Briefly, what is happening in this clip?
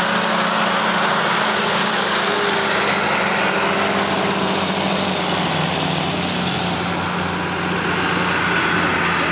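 1997 Ford pickup truck's engine running hard under load, pulling a sled in first gear of high range. The engine note holds steady.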